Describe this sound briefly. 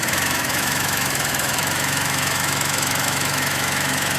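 Industrial sewing machine running fast as it stitches leather: a steady motor hum with rapid needle clatter.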